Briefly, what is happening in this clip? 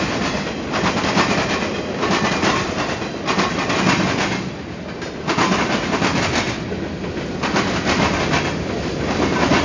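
Fast freight train passing over a railroad diamond crossing, its wheels pounding the diamond in a continuous, rapid clatter of metal bangs over the rumble of the cars.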